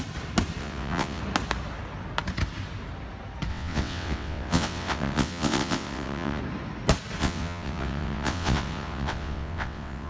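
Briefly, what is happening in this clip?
Aerial firework shells bursting in quick, irregular succession.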